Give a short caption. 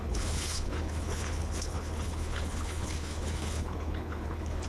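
Close-miked chewing and small wet mouth sounds of eating golden kiwi, with light spoon clicks, over a steady low hum.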